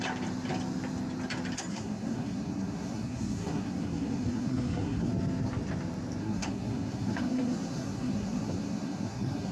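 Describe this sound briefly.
A JCB 3DX backhoe loader's diesel engine runs under hydraulic load as the backhoe digs and swings its bucket, the engine note wavering and returning as the load changes. Sharp knocks and clanks of the bucket and stones come now and then.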